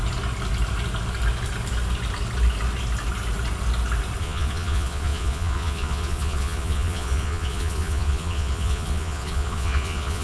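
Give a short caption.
Steady low mechanical hum with a hiss over it, the constant running noise of kitchen equipment, with a few faint light ticks now and then.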